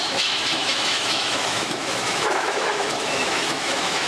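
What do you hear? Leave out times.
CNC turret punch press punching rows of small holes in steel sheet to make perforated mesh: a steady, rapid clatter of repeated punch strokes.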